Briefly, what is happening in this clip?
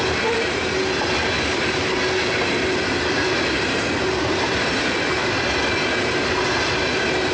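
Loaded coal train's hopper cars rolling past at close range, a dense steady rumble of steel wheels on rail with a regular clacking over the rail joints.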